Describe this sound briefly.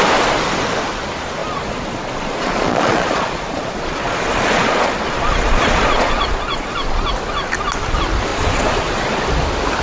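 Ocean surf.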